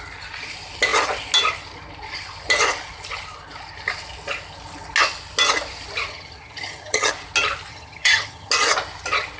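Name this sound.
spatula stirring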